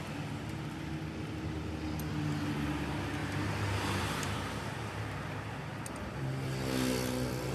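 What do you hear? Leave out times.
Motor vehicle engine running at low speed.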